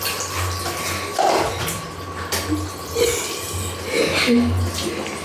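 Water splashing and small handling sounds at a bathroom sink in a small tiled room, with one sharp knock about one and a half seconds in.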